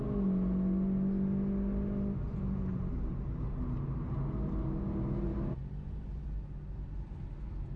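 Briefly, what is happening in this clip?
VW Golf 7.5 GTI TCR's turbocharged 2.0-litre four-cylinder driven hard on track, its revs rising and falling through gear changes.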